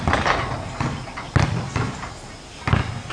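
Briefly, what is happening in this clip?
Basketball bouncing on a hard outdoor court: several separate thuds at irregular spacing.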